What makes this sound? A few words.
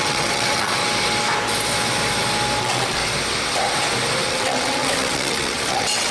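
lathe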